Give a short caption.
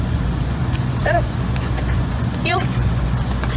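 Outdoor background noise with a steady low rumble.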